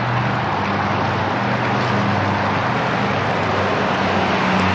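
Strong wind rushing over the bike-mounted camera's microphone, mixed with road-bike tyres running on rough chip-seal pavement: a steady, loud rushing noise with a low hum underneath.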